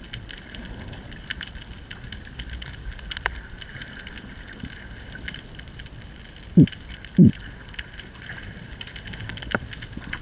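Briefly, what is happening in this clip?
Underwater ambience picked up through a camera's housing: a faint steady hiss scattered with small clicks.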